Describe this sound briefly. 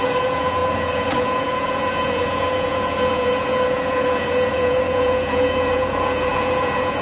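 Frozen meat slicing machine (CD455) running steadily: a constant machine whine and hum from its drive.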